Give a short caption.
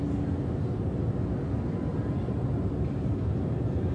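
Long subway escalator running, a steady low rumble of its machinery heard from on the moving steps.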